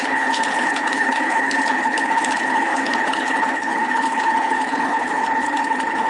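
Thermomix food processor running with a steady high-pitched whine, while its blade grinds with a fine crackle as it chops meat and ice into sausage batter.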